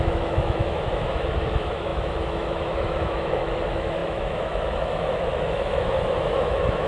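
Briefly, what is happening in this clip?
Jet airliner engines running with a steady whine over a broad rush of engine noise, and wind rumbling on the microphone.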